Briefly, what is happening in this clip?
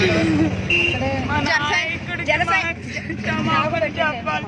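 Women talking inside a moving vehicle, over the steady low drone of its engine.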